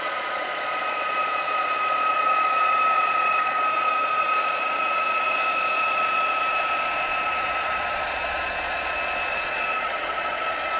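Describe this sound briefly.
Handheld embossing heat gun running steadily, its fan blowing hot air with a steady high whine, melting gold embossing powder on card stock.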